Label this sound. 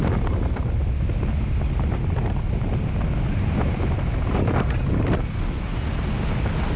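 wind noise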